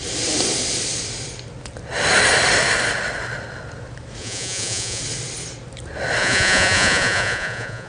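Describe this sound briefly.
A woman's slow, deep, paced breathing, close to a body-worn microphone.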